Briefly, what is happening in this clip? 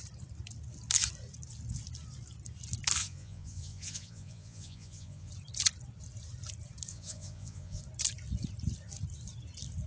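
Wet cast net being gathered and worked by hand in shallow mud and water: scattered sharp drips and squelchy clicks, about a dozen at uneven intervals, over a low steady rumble.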